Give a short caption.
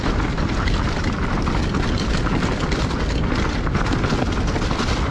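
Wind buffeting the microphone in a steady low rumble, over mountain bike tyres rolling across leaf-covered dirt singletrack, with a few short knocks and clatters from the bike over bumps.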